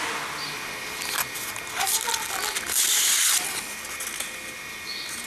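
Cardstock pages and recipe cards of a handmade recipe book rustling and sliding against each other as they are handled. There are a few short swishes, with the loudest, lasting about half a second, about three seconds in.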